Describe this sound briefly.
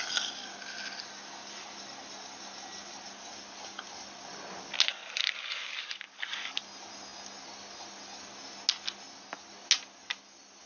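Handling noises: irregular clicks, knocks and scrapes of small plastic paint jars being picked up and set down on a hard surface, over a steady background hum.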